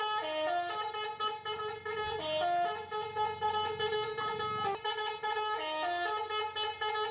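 Telolet 'basuri' horn on a toy ride-on truck playing a looping tune: long held notes broken by short steps down and up, the phrase coming round about every three seconds.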